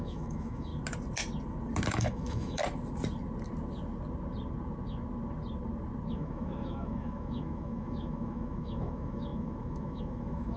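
A few sharp clicks and taps over about two seconds, from handling a makeup stick and its cap. After that, only a low steady room hum with a faint high chirp repeating about one and a half times a second.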